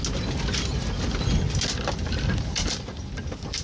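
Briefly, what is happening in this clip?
A van, a converted ambulance, driving slowly over a rough dirt road: a steady low rumble with frequent sharp clicks and rattles as it jolts over the bumps and stones.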